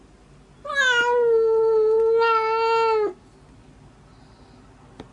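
A kitten gives one long, loud meow lasting about two and a half seconds, steady in pitch and dropping off at the end. A single faint click follows near the end.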